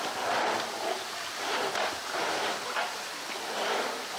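Hollow plastic knocks and scrapes, irregular, as a polar bear bites, pushes and rolls a blue plastic drum on a concrete ledge. The loudest knock comes about two thirds of half a second in.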